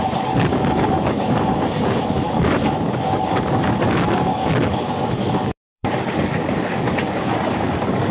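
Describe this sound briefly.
Electric multiple-unit (MEMU) train running at speed, with steady wind and track noise. A train horn gives a short toot.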